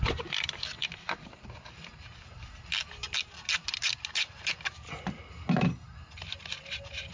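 Hands pulling rubber hoses and plastic fittings off a VW 1.8T engine: scattered clicks, scrapes and rubbing, one louder knock near the end, then a run of quick light clicks.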